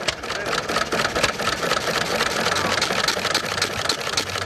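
Single-cylinder hit-and-miss engine running, with a steady rapid clicking of about four clicks a second.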